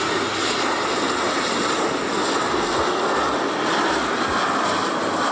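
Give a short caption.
Twin GE CF34 turbofan engines of an Embraer 190-based VC-2 jet on landing approach.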